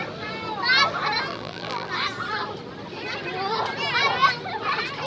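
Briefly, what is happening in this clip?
Several young children shouting, squealing and chattering as they play together.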